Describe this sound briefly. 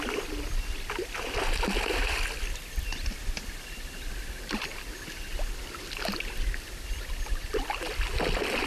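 Hooked sharptooth catfish thrashing at the water's surface on the line, a series of irregular splashes and sloshes.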